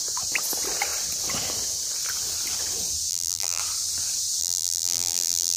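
Steady high-pitched insect chorus, with light splashes and drips of creek water in the first couple of seconds as a rock bass is released into the shallows.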